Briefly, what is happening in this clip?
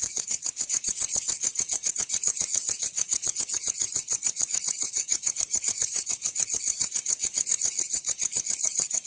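Crickets chirping.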